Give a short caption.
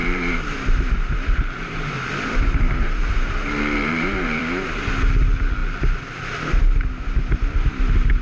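Dirt-bike engine heard from the rider's own on-board camera, revving up and easing off over and over as the bike accelerates and slows through the track. Wind noise and short knocks from the rough ground run along with it.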